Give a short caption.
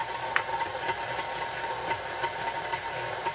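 A few clicks and a sharp knock as the flat beater is fitted and the mixer head lowered.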